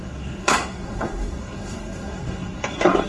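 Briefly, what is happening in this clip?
Hard plastic parts of a Kärcher WD6 Premium vacuum cleaner's housing clicking and knocking as they are handled and fitted together.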